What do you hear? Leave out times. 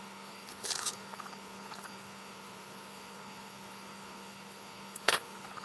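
Scissors cutting into a soft, translucent amber casting mould around a worm gear, heard as a few sparse snips and clicks over a faint steady hum.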